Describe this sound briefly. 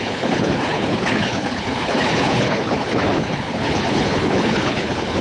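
An Indian Railways express train running through at high speed.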